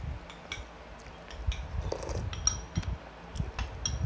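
Metal spoons clinking and scraping against ceramic bowls and plates while eating: many short, irregular taps with a light ring, over soft low thuds.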